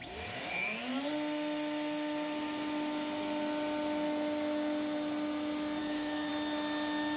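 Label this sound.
CNC router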